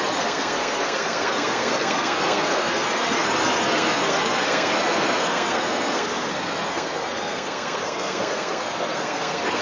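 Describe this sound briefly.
Ocean surf.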